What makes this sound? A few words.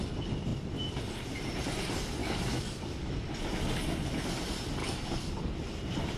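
freight train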